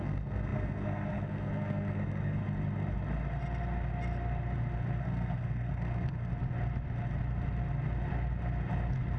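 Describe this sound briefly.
Jet boat running at speed down a shallow river: the engine holds a steady note under the rush of water and jet wash.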